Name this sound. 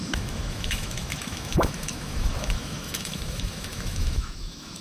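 grilling food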